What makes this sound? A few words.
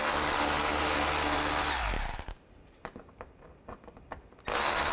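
power tool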